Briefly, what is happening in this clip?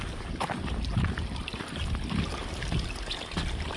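Footsteps of a person walking at a steady pace on a frosty dirt and leaf-litter trail.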